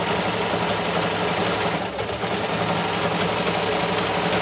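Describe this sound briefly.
Electric domestic sewing machine stitching, running a rough line of stitches around a strip-covered sleeve panel to tack it to its lining.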